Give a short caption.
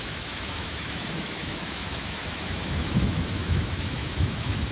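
Heavy rain pouring steadily.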